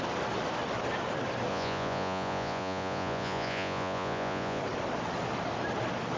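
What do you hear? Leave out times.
Ocean surf on a beach.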